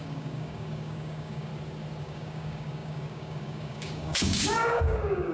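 Kendo sparring: about four and a half seconds in, the sharp crack of a bamboo shinai strike and the thud of a stamping foot, then a long shout falling in pitch, the striker's kiai. A steady low hum lies underneath.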